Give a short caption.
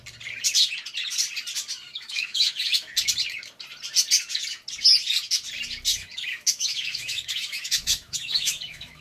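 A flock of zebra finches calling together: a dense, continuous chatter of short, high chirps.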